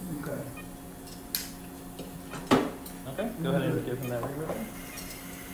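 Steel surgical instruments clinking and clicking against each other, with two sharp metallic clicks about a second apart, over a steady low equipment hum.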